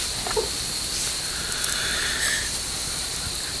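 Crickets trilling steadily in the night over a low background hiss, with a soft hiss that swells and fades in the middle.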